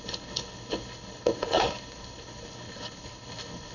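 Scissors snipping at a craft table: a few short, sharp clicks of the blades, the loudest just under two seconds in.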